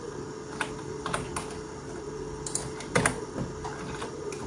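Scattered clicks of a computer keyboard and mouse as shortcut keys, among them a numpad key, are pressed: about eight separate clicks, two close together a little past three seconds in, over a faint steady hum.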